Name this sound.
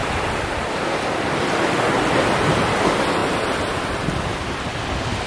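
ocean surf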